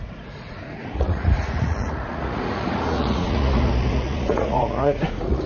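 A car going by and a longboard's wheels rolling on asphalt, the rumble growing steadily louder as the board picks up speed.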